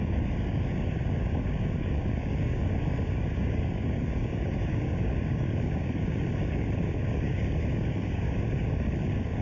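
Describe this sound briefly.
Steady rumble of a car driving along a road: tyre, engine and wind noise, even throughout with no changes.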